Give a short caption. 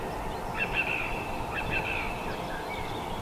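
Birds chirping: many short, high calls with falling pitch, over a steady background noise.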